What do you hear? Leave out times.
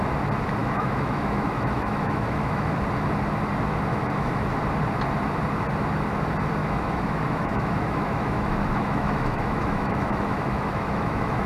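Steady cabin noise inside an Airbus A320 as it moves back from the gate: an even rush of air and machinery with a low hum and a faint high whine, no change in level throughout.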